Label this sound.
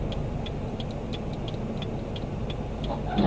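turn signal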